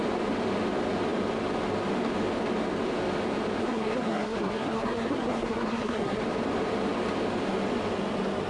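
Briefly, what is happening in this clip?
Steady, even whir and hiss of a running 1981 Quantel DPB-7001 Paintbox's equipment cooling, with a faint steady hum and no change throughout.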